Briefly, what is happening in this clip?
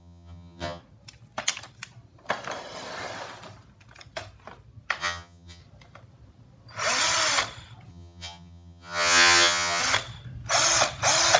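Cordless drill/driver run unloaded in short trigger pulls, about six bursts, the motor spinning up and winding down each time, with small handling clicks between.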